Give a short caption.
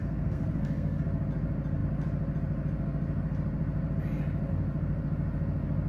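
A machine runs steadily with a loud, low, throbbing hum.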